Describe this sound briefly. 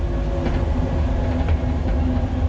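On-board sound of a Scania N230UD double-decker bus on the move, its engine freshly rebuilt: the diesel engine's steady drone over deep road rumble.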